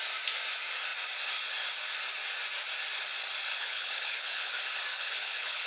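Steady static hiss, even and unbroken, with a faint click about two-thirds of half a second in.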